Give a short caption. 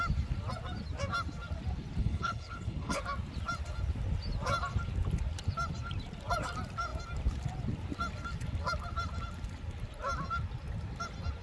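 Canada geese honking over and over in short, repeated calls, over a steady low background noise.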